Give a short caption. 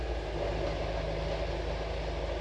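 Freshly restored Peugeot P4 military jeep's engine running steadily on the move, heard from inside the cab, with an even low rumble; the driver calls the engine absolutely sweet and the vehicle one of the quietest P4s he has driven.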